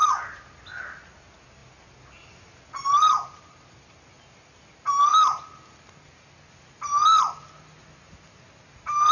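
Male Asian koel giving its loud "koho" call five times, about two seconds apart, each note rising in pitch. A fainter call follows just after the first.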